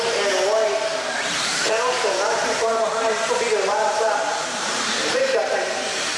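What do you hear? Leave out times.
A race announcer talking over a PA, over a steady high hiss from electric RC buggies with 17.5-turn brushless motors running on a dirt track.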